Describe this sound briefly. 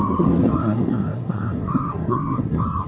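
Paraglider variometer sounding a steady run of short beeps, its pitch rising and falling with the climb rate: the sign of climbing in lift.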